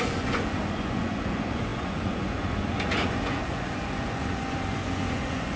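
Tracked excavator's diesel engine running steadily, with two pairs of sharp knocks, one at the start and one about three seconds in.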